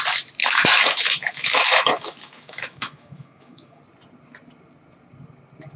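Trading cards and their pack wrappers being handled: crinkling and rustling with two sharp clicks in the first second, stopping about three seconds in.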